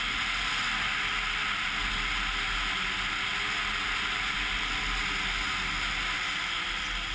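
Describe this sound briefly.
Arctic Cat Crossfire 1000 snowmobile's two-stroke twin running at trail speed under a steady rushing noise, its pitch drifting up and down with the throttle.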